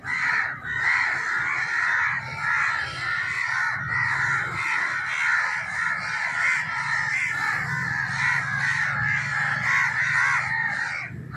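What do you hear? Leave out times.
A dense chorus of many birds calling at once, continuous and unbroken.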